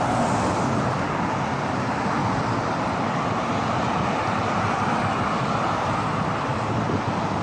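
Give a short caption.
Continuous road traffic on a busy city boulevard: cars passing steadily, swelling and easing now and then, with no single vehicle standing out.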